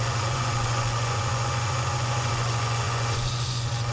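Small bench sander with a narrow vertical belt running, giving a steady low hum. A fret's end is being rounded and deburred against the belt.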